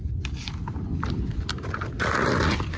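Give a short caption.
Sheets of lined notebook paper being torn out and crumpled into balls by hand.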